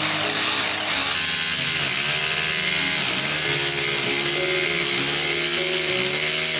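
Electric jigsaw switched on just after the start and cutting through a wooden board, its motor running loud and steady with a regular wavering in pitch.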